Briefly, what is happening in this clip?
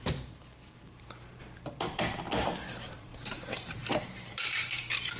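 Steel nut driver clicking and scraping on the screws of a rusted oven terminal block: scattered small metallic clicks.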